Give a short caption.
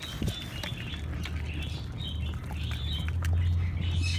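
Small birds chirping.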